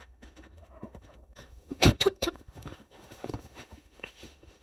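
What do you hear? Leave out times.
Footsteps and handling noises as an upholstered sofa is tipped and moved on a wooden floor: scattered knocks and bumps.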